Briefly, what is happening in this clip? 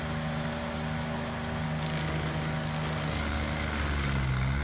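Gas engine of a self-propelled stump grinder running at high throttle while its cutting wheel grinds into a tree stump.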